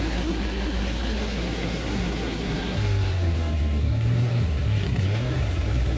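The 20 hp Kohler Magnum air-cooled twin-cylinder engine of a Simplicity Sunstar garden tractor running, its note steady at first and then dropping and wavering in speed about two and a half seconds in. It is running on old oil with a carburetor not yet cleaned out.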